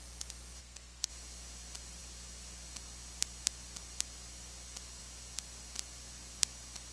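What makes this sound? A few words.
recording noise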